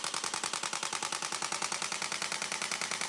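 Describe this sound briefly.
LCT AK-pattern electric airsoft rifle with electric blowback, firing continuously on full auto: a fast, even rattle of the gearbox cycling and the bolt snapping back with each shot.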